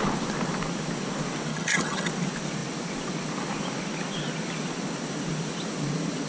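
A single sharp click about two seconds in, a spinning reel's bail snapping shut after the cast, over a faint steady background.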